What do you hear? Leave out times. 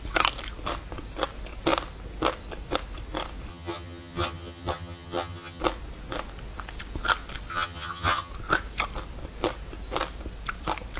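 Close-up biting and chewing of frozen passion fruit ice.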